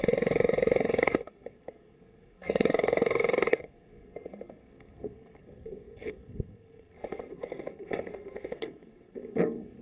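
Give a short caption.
Airsoft gun firing on full auto.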